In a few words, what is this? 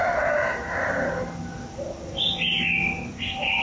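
rooster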